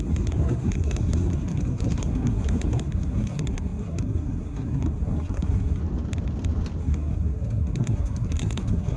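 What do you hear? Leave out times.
Inside the cabin of a 2001 Hyundai Santa Fe 4x4 driving along a rutted dirt and gravel track.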